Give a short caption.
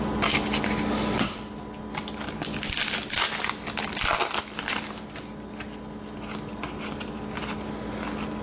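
Hands flipping and sliding trading cards through a stack, with the crinkle of a foil card-pack wrapper, in irregular spells of rustling and clicks. A faint steady hum runs underneath.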